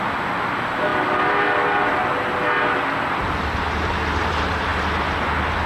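Diesel locomotive air horn sounding a blast of about a second and a half, then a short one, over general train noise. A steady low rumble starts a little past halfway.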